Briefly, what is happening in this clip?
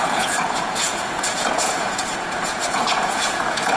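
Tennis broadcast playing from a television during a rally: irregular light clicks and taps over a steady low hiss.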